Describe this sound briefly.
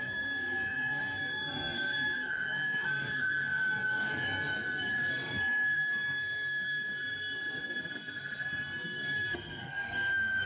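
Steel billet induction heater whining with a steady high-pitched tone and its overtones, over the rumble of the roller line.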